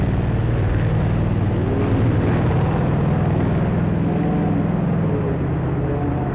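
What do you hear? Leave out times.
Drag-racing Mustang's engine at full throttle on a pass down the drag strip just after a wheelstand launch, loud and steady, growing slowly fainter as the car pulls away.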